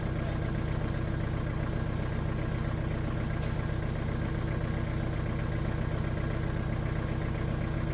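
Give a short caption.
Engine of a Lesnik-Master tracked all-terrain vehicle running steadily at idle, its pitch unchanging, with a few brief clicks or knocks over it.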